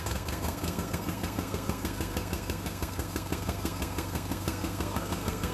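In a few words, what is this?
lawn mower engine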